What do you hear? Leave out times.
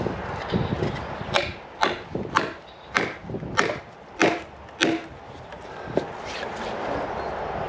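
Hammer blows driving wooden wedges into an ash log to split it along the grain: sharp wooden knocks in bursts of several strikes with pauses between.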